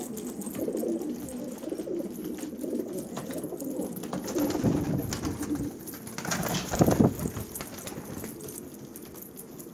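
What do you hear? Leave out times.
Domestic fancy pigeons cooing, several at once and overlapping.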